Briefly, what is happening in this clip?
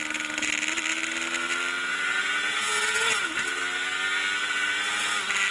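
Kawasaki ZXR400's inline-four engine at race pace.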